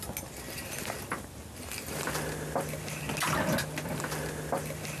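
Soft clicks and ticks of a spinning reel being cranked while a hooked sauger is reeled up through the ice hole. A low steady hum comes in about two seconds in.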